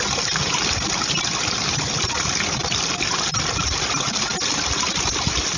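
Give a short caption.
Small waterfall: thin streams of water trickling and splashing off a rock ledge into a stream, a steady even rush.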